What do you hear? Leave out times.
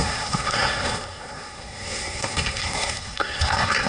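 Hard plastic parts of a transforming robot toy clicking and knocking as it is handled: a few scattered clicks.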